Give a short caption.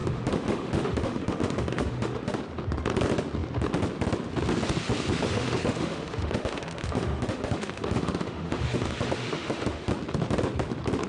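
Aerial fireworks display.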